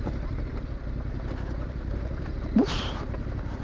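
Yamaha Ténéré adventure motorcycle's engine running at steady low revs on a delicate, steep loose-gravel descent.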